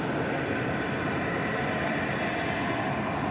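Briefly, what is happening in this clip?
Harrier jump jet hovering, its Rolls-Royce Pegasus jet engine giving a steady, loud rushing noise with no change in pitch.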